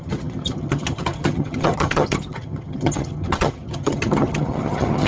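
Irregular knocks and thuds as a freshly landed tuna is handled on a boat deck with a gaff, the loudest two close together about two seconds in.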